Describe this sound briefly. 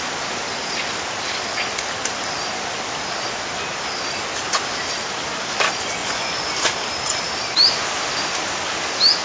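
Forest ambience: a steady high insect drone.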